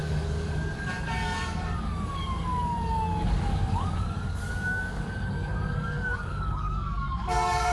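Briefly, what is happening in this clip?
Emergency vehicle siren wailing.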